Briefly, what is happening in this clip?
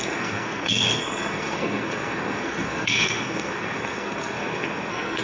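Hand-eating from a ceramic plate.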